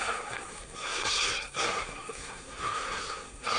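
A walking hiker breathing close to the microphone: several breaths spaced a second or two apart, with a few faint ticks in between.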